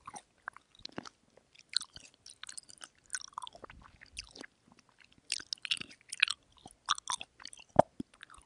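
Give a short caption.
Close-miked chewing of fresh cherries: wet, squishy mouth sounds in bursts with short pauses, with occasional sharp clicks.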